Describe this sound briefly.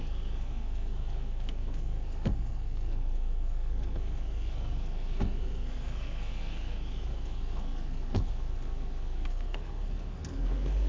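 Car driving on a wet road in rain: a steady low rumble of engine and tyres under a haze of road and rain noise.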